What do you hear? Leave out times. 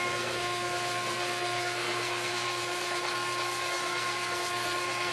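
A Simtester's electric drive spinning a big-block Chevrolet 496 stroker engine without firing it, to push oil through it and check for leaks and compression. It starts up at once and runs at a steady speed with a constant-pitched mechanical whir.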